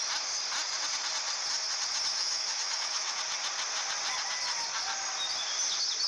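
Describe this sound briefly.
Common shelduck calling: rapid, harsh cackling packed closely together, with a few short whistled notes mixed in.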